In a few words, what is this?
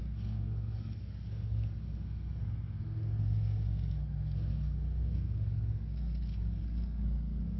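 lawnmower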